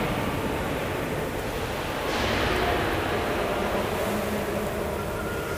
Nossa Senhora do Pópulo, Portugal - Crazy Echoes
Recorded with a ZoomH4N. No distinguishable voices, only echoes.
3 March 2014, 17:18